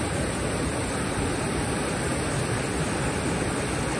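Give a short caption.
Steady rush of flowing water, an even hiss without breaks or changes.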